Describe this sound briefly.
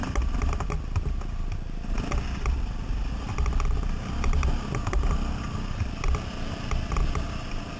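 KTM 530 single-cylinder four-stroke dirt bike engine running under load on a rough, rocky climb, with a heavy low rumble and many sharp rattling knocks from the bike jolting over stones.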